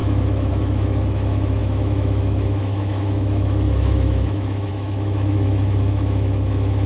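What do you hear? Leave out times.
Fuel dispenser's pump running with a steady hum while diesel is pumped into a car's tank.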